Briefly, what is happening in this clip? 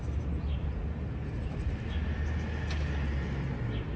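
Outdoor ambience.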